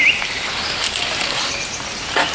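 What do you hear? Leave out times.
Dry sticks snapping and clattering as they are broken and fed into a small metal twig stove.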